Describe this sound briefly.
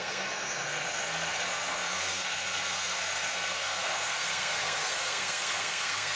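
Jet airliner engines running with a loud, steady noise.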